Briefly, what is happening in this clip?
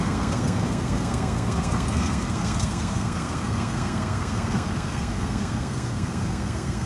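Steady road traffic noise, a continuous low rumble of passing cars and trucks. The siren is not sounding.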